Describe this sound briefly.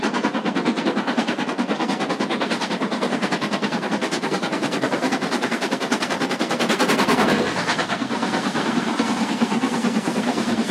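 Three-cylinder LMS Jubilee class 4-6-0 steam locomotive approaching and working hard, its exhaust beats coming in a rapid, steady stream.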